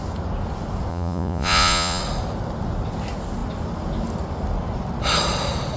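Two deep, audible breaths out, one about one and a half seconds in and one about five seconds in, part of a slow deep-breathing exercise. Under them runs a steady low rumble of wind on the microphone.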